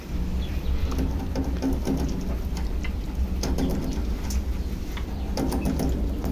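Irregular light ticks and rustles of rabbits moving about in straw, over a steady low hum.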